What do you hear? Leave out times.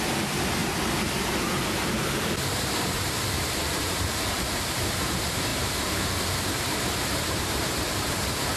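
Tall waterfall plunging into its pool: a steady, even rush of falling water.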